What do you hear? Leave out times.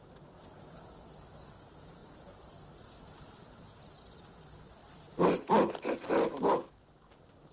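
Man-apes shrieking and grunting in harsh, choppy calls.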